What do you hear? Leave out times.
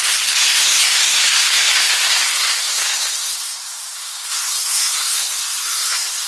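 Wind and road noise on the microphone of a camera moving along a road, fast-forwarded tenfold, so it comes out as a steady high hiss.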